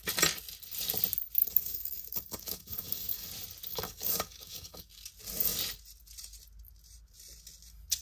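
Packaging rustling and crinkling as hands handle it, for about six seconds, followed by a few light clicks and taps.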